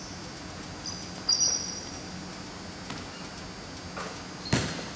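Basketball sneakers squeak sharply on a hardwood gym floor about one and a half seconds in, as the shooter catches and sets. Near the end the basketball strikes once with a loud thud after his three-point shot, over a steady low hum in the hall.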